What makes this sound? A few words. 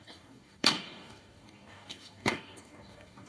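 knocking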